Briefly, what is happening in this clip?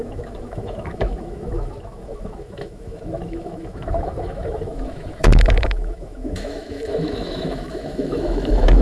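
Muffled water gurgling and rushing, heard through an underwater camera housing.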